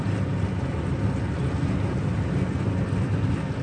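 Steady low rumbling noise with no distinct events.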